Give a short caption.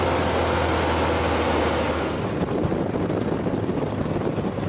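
Steady engine and propeller noise of a light propeller aircraft heard inside the cabin.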